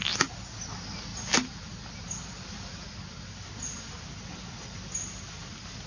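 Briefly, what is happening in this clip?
Steady high-pitched insect drone, with a few sharp clicks.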